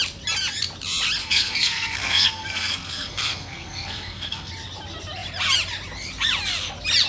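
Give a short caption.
A flock of rose-ringed parakeets (Indian ringnecks) calling: many high-pitched calls overlapping in a dense, continuous chatter.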